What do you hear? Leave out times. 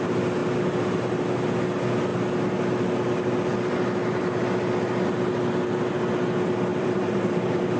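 Caterpillar 797 haul-truck engine running loudly and steadily, with a steady low hum through the noise.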